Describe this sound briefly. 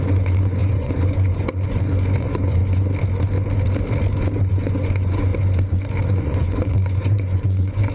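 Steady, loud low rumble of wind and road vibration picked up by a bicycle's seat-post-mounted GoPro Hero 2 while riding along a paved path.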